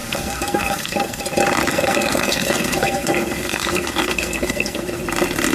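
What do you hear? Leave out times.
Hot water poured in a thin stream from a gooseneck electric kettle onto coffee grounds in a paper pour-over filter, trickling steadily.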